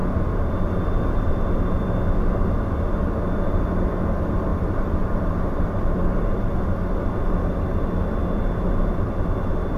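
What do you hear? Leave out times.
Bristell NG5 light aircraft's engine and propeller running steadily, heard inside the cockpit, with a faint steady high whine over the low drone.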